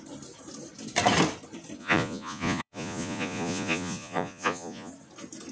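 Kitchenware clattering, with a loud scrape about half a second in. Then a stone pestle knocks and grinds in a stone mortar (cobek), with a few sharp clicks.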